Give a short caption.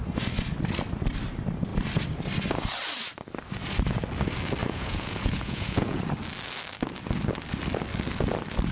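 Fireworks and firecrackers going off in a dense, continuous barrage of bangs and crackles.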